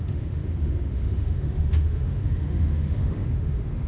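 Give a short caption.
Road vehicle heard from inside its cabin: a steady low engine and road rumble, with engine tones rising in pitch several times as it picks up speed, and a few faint clicks.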